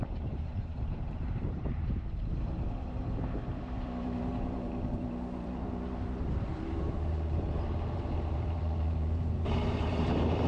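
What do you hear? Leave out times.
A vehicle's engine and road noise while driving, with the engine pitch shifting now and then.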